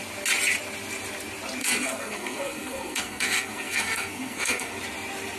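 Wire-mesh spider strainer clinking and scraping against a metal kadai a few times at uneven intervals, the loudest knock about one and a half seconds in, over the steady sizzle of sweet appams frying in hot oil.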